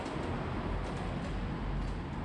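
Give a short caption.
Steady, loud rumble of vehicle noise around the station, with a few faint light ticks.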